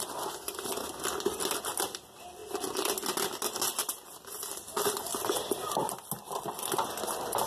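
The plastic wrapping of a whole raw turkey crinkling and crackling as it is cut and pulled open with a kitchen knife, in an irregular run of small clicks and rustles with a couple of short pauses.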